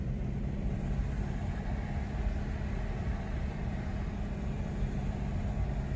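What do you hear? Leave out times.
Car driving along a winding mountain road, heard from inside the car: a steady engine and tyre rumble.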